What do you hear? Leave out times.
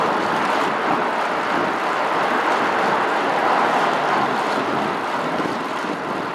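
Steady rush of wind and road noise with passing motor traffic, heard from a helmet camera on a road bike moving fast along a highway.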